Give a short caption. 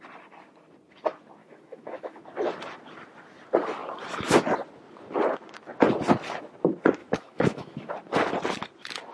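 Cordless drill-driver driving small self-tapping screws into the hardboard edge of an upholstered armrest cover: a few short trigger spurts, the motor rising in pitch.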